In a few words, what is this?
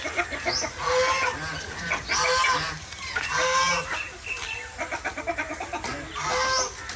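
chicken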